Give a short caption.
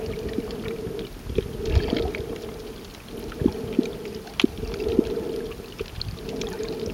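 Muffled underwater sound through the microphone of a submerged waterproof camera: water sloshing and moving against the camera body in uneven swells, with scattered sharp clicks and an occasional louder thump.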